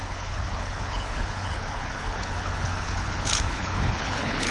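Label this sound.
car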